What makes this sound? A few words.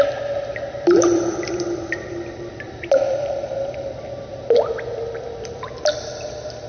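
water drip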